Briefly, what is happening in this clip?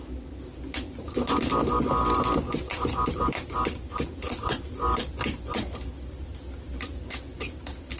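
Electric sparks snapping and crackling as the fan's two bare power wires are touched together and shorted, arcing in irregular runs of sharp clicks with a faint buzz behind some of them.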